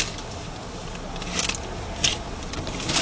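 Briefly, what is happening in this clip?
Rustling and handling noises inside a vehicle cabin.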